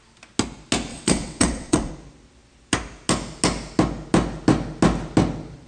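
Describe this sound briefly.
A small hammer tapping the chrome foot-pedal air valve of a train horn to seat it in place.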